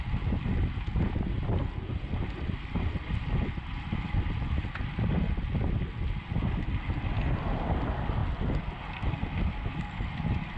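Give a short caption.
Steady rushing wind noise buffeting the microphone of a camera mounted on a road bike ridden at speed.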